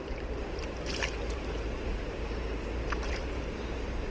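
Shallow river water flowing and lapping, with a steady low rumble and two brief splashes, about a second in and again around three seconds in.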